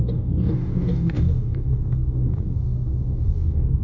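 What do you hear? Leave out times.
Car interior road noise: a low steady rumble of the engine and tyres as the car drives slowly and turns.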